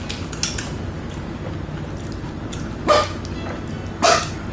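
A pet dog barking twice, short sharp barks a little over a second apart, starting about three seconds in.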